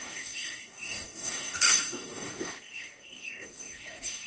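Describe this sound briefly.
Small birds chirping faintly in short, quick downward notes.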